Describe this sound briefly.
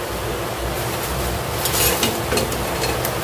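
Heavy rain falling steadily, a continuous hiss, with a few brief clinks and scrapes of a utensil against a cooking pot.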